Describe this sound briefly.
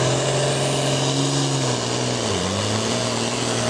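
Diesel pulling tractor's engine at full throttle, hauling a weight-transfer sled down the track. Its revs sag as the load builds.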